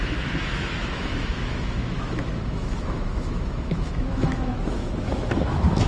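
Steady low rumble and hiss of an underground car park, with a few faint taps of footsteps in the second half.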